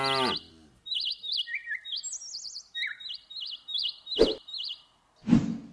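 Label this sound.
cow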